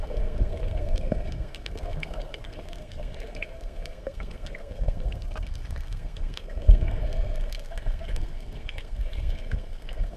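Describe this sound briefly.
Underwater sound heard through a GoPro's waterproof housing: a muffled, wavering wash of water movement with low rumbling and scattered faint clicks.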